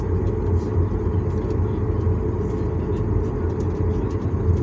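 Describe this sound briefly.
Steady low rumble of a jet airliner taxiing, heard inside the cabin: the engines running at idle while the aircraft rolls slowly along the taxiway.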